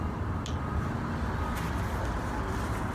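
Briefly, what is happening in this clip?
Steady low rumble of nearby street traffic.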